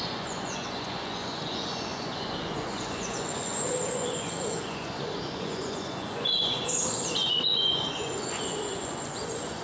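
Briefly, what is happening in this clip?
Garden birds singing and chirping, in short high-pitched phrases that come in louder clusters a few times, over a steady outdoor background hiss.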